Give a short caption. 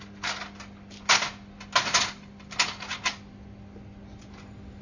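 Aluminium multi-position folding ladder being unfolded and set up.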